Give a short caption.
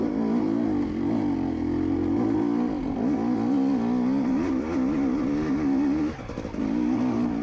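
A 2022 GasGas EC250 two-stroke dirt bike engine is revving up and down constantly as the bike is ridden.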